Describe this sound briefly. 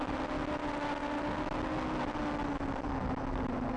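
Honda CBR400RR Tri-Arm's inline-four engine running hard on track, heard from the bike itself.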